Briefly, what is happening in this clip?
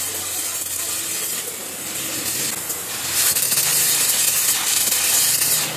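Gas welding torch flame hissing steadily while it melts aluminium filler onto a cracked aluminium motorcycle crankcase.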